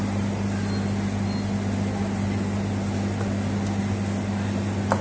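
Steady low electrical hum of shop machinery, with one sharp click near the end.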